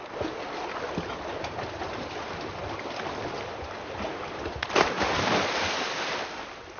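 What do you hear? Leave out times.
A body plunging into lake water off a dock.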